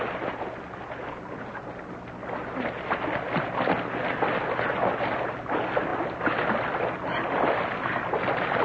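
Water splashing and sloshing as two people swim and thrash about, irregular and choppy, growing louder about two and a half seconds in.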